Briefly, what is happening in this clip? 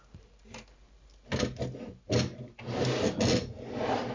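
Plastic case of a Spectravideo SVI-328 home computer being handled and pried open.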